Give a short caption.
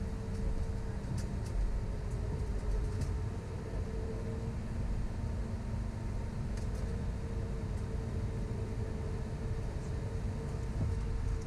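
Cabin noise of an Airbus A320neo taxiing: a steady low rumble of the engines and rolling gear.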